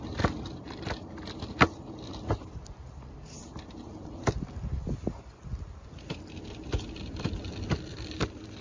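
Hoverboard wheels rumbling over pavement with a faint steady hum, broken by many irregular sharp clicks and knocks.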